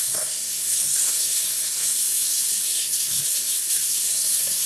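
Bathroom sink tap running steadily, its stream splashing into the basin.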